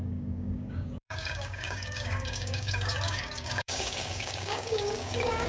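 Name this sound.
frying oil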